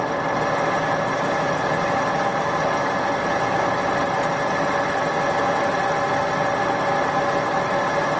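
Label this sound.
lathe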